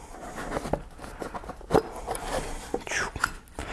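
Lid of a rigid cardboard box being worked off by hand: soft scraping and small clicks and taps of cardboard under the fingers.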